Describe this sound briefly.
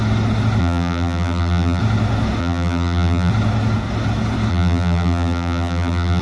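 Garbage truck diesel engine idling steadily, a low even hum.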